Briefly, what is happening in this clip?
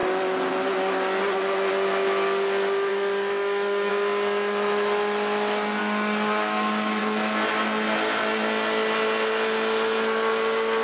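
In-car sound of a Fiat 128 race car's four-cylinder engine under full throttle, its note climbing slowly through the gear.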